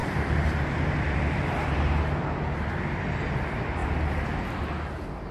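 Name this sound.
traffic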